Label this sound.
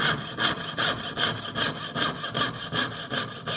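jeweler's saw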